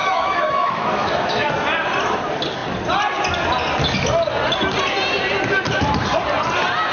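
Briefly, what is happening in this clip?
Volleyball rally in a gymnasium: shouting and chatter from players and spectators throughout.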